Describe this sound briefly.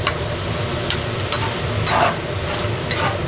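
Stir-fried gopchang (intestines with vegetables) sizzling in a hot pan as it is stirred, with frequent sharp clicks and scrapes of the utensils against the pan.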